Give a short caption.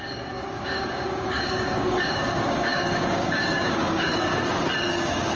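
Amtrak ACS-64 electric locomotive and its passenger train approaching and passing close by at a station.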